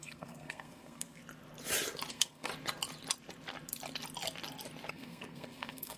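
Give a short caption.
A person chewing food close to the microphone.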